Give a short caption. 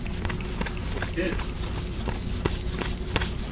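A stack of trading cards being thumbed through by hand: card stock sliding and flicking card over card in quick, irregular soft clicks, over a faint steady hum.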